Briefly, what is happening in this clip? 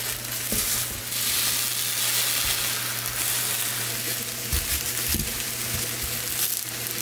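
Whole peeled onions and pieces of ginger charring directly on a hot glass stovetop, sizzling steadily, with scattered light knocks as metal tongs turn them and a steady low hum underneath.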